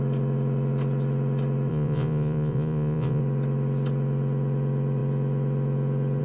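Panasonic RX-5250 boombox giving out a steady low electrical buzz through its speaker, with faint scattered ticks over it.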